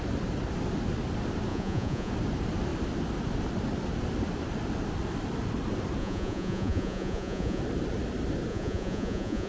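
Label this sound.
waterfall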